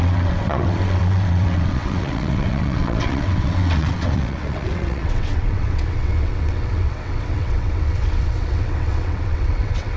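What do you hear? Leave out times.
Caterpillar excavator's diesel engine running steadily at a low hum.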